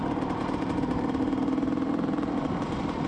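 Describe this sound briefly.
Honda CR500R's two-stroke single-cylinder engine running while the bike is ridden on the street, its pitch shifting a little with the throttle.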